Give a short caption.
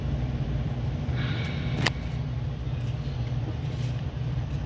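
A steady low rumble, like a running engine or machinery.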